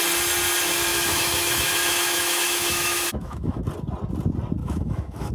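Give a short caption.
A cordless drill/driver spins in four short bursts, backing a hinge screw out of a solid-wood door.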